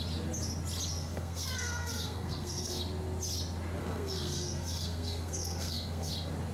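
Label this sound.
bird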